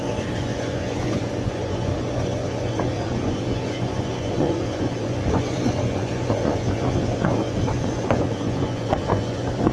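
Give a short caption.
Motorcycle engine running steadily at cruising speed, with road and wind noise from riding.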